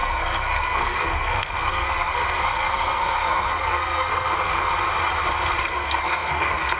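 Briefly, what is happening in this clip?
Light modified pulling tractor's engine idling steadily and loudly, heard up close from the tractor itself.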